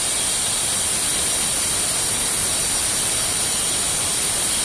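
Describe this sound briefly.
Handheld electric power tool grinding into masonry, a loud steady hissing grind.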